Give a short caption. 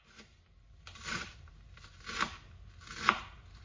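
Kitchen prep.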